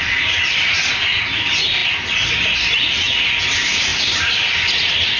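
Budgerigars calling in and around a nest box, nestlings and adult birds together: a continuous high, noisy chatter with no pauses.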